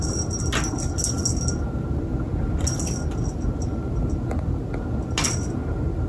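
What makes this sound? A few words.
cat toy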